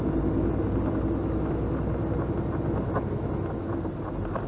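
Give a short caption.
Semi-truck's diesel engine running while driving, heard from inside the cab; its drone rises and falls several times.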